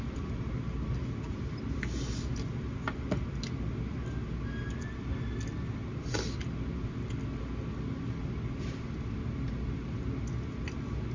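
Steady low rumble of background machinery or room noise, with a few light clicks about one and a half, two and a half and five and a half seconds in.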